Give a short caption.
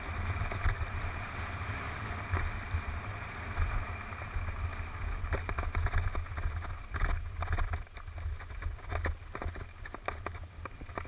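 Mountain bike descending a rough dirt trail at speed: wind buffets the camera microphone with a constant low rumble, and frequent knocks and rattles come from the bike over bumps and roots.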